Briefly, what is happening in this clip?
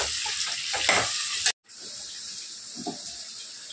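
Diced carrots and potatoes sizzling as they fry in a stainless-steel pan, with a steel spoon scraping and clinking against the pan as they are stirred.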